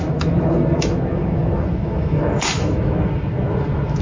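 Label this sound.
air rifle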